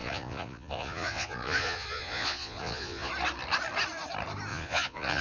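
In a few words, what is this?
pig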